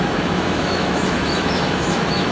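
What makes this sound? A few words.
ship machinery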